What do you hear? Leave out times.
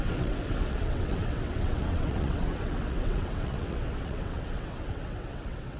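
Ocean surf: a wave breaks and washes up a sandy beach beside rocks.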